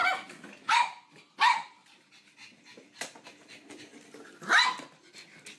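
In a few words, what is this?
dog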